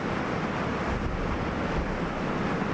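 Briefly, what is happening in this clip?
A steady, loud rushing hiss with no change and no distinct events.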